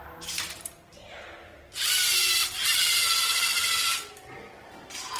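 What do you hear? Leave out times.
Small electric motors of a LEGO Mindstorms-style tracked robot dog whirring as it turns on its tracks.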